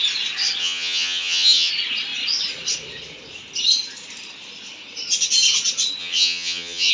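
A colony of budgerigars chattering together, a dense high twittering that eases off in the middle and swells again near the end.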